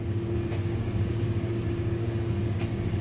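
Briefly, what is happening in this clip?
Steady hum inside a tower crane cab: machinery and fan noise with a constant mid-pitched tone, while the load is held still.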